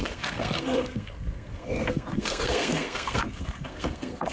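Wind buffeting the microphone on a boat, with irregular knocks and clatter; the sharpest knock comes about three and a half seconds in.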